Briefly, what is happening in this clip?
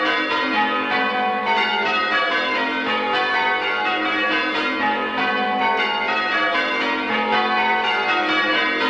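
Village church bells rung full-circle in rounds: each bell strikes in turn from highest to lowest, and the descending sequence repeats over and over in an even, unbroken rhythm.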